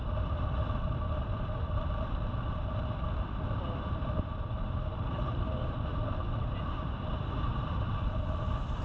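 Steady wind rush on the camera microphone and tyre noise from a road bike rolling along an asphalt road. A faint rapid ticking comes in near the end.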